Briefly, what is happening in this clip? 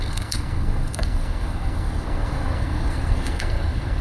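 Scissors snipping through thin cigarette-pack cardboard.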